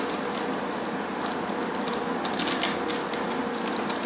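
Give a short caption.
Kitten claws catching and scratching on the sisal-rope post and carpeted platforms of a cat tree.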